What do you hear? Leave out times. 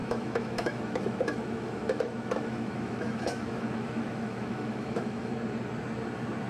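A metal spoon clicking and scraping against a plastic container and a metal sheet pan while sliced almonds coated in syrup are tossed and spread out: scattered sharp clicks.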